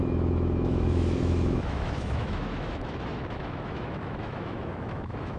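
Sport motorcycle engine idling steadily. About one and a half seconds in it cuts to a motorcycle being ridden along a road, where a steady rush of wind noise on the helmet-camera microphone covers the engine.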